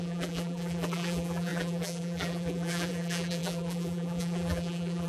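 Paper and card rustling, with light scattered taps and clicks, as a handmade journal's pages and tags are handled and pressed flat, over a steady low hum.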